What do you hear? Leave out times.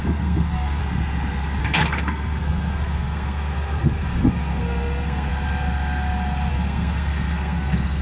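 Hitachi EX120 hydraulic excavator's diesel engine running steadily under load as it digs and loads soil into a dump truck, with scattered knocks and clunks from the bucket working.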